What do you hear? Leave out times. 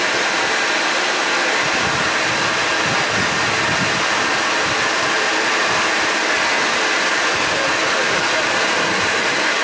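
Bee vacuum running steadily, a constant whooshing hum drawing bees out of a hive.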